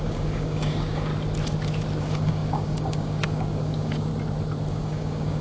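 A boat motor running with a steady low hum, and a few faint clicks over it.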